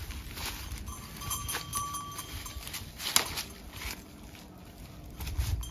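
A tethered cow shifting its hooves on dry leaves and sticks: scattered scuffs, rustles and clicks, with one sharp click about halfway through and a low rumble near the end.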